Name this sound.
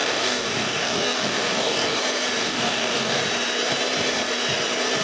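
hand mixer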